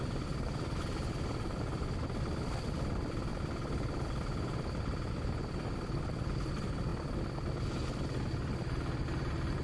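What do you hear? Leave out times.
Engine and road noise of a moving vehicle, heard from on board, steady and loud with wind rushing over the microphone; a few brief swells of hiss come and go.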